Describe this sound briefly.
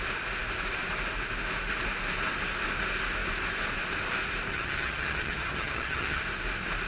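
Motorcycle cruising at road speed: a steady rush of wind over the on-bike camera's microphone mixed with the engine's even drone.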